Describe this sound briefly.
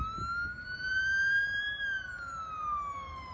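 Police car siren on a wail.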